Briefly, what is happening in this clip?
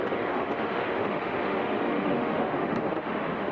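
Boeing 767-300ER freighter's twin turbofan engines at takeoff thrust during the takeoff roll.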